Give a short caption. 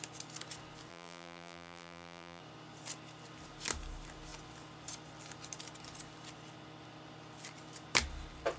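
Trading-card packs and boxes being handled on a table: scattered clicks and crinkles.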